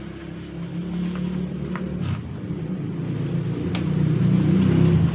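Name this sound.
vehicle engine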